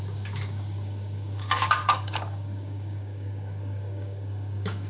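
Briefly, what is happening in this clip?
Scattered clicks and knocks of a plastic Geberit cistern fill valve (ball cock) being handled and cleaned in a ceramic washbasin, over a steady low hum.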